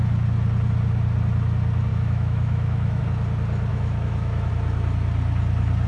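GAZelle van's ZMZ-405 inline-four petrol engine running steadily with an even low hum.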